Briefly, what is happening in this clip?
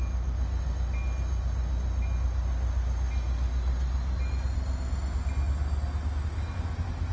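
Caltrain EMD F40PH-2C diesel-electric locomotive pulling its bi-level train away.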